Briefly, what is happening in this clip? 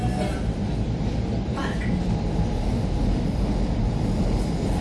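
A CAF Boa metro train pulling away into the tunnel, heard from inside the carriage.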